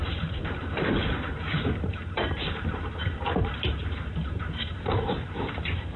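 Kittens play-fighting: faint scuffling, with a handful of soft taps and knocks from their paws and bodies on the floor mat, over a low steady hum.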